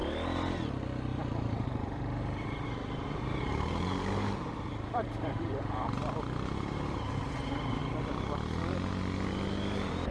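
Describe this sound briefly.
Honda CRF230F dirt bike's single-cylinder four-stroke engine under way on a trail, revving up and easing off over and over.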